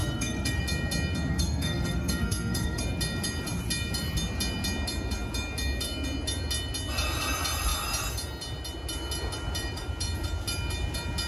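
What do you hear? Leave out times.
Freight train of autorack cars passing a grade crossing: a steady rumble and rattle of wheels on rails.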